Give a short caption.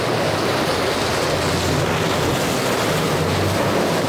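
Twin 300 hp outboard engines running hard through rough inlet waves, with rushing water and spray over wind noise on the microphone. First a Yellowfin's twin Mercury 300s.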